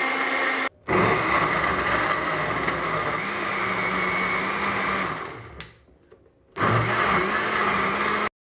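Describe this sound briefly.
Electric countertop jug blender puréeing chopped tomatoes, peppers and onions with a little water. It runs in three bursts: a short one, a longer run whose motor winds down to a stop.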